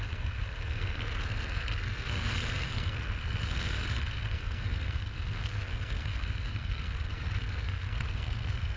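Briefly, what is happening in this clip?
Microlight aircraft's engine and propeller running steadily: a loud, even drone with a heavy low rumble and a steady hiss over it.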